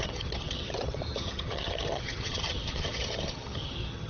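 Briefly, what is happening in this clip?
Crinkling of a foil packet and rustling of a fabric pouch on a rifle stock as it is opened and handled, in many short irregular rustles and clicks.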